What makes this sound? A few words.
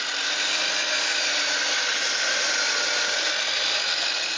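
miter saw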